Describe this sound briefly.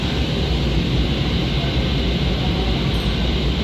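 Woodworking machinery running: a steady, even roar with no rhythm or change in pitch.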